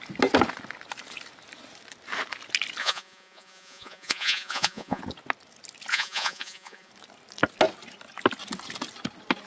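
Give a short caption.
Irregular knocks and clatters with rustling between them, as of things being handled at a camp.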